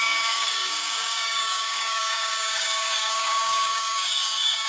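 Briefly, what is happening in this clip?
Circular saw cross-cutting a sheet of plywood.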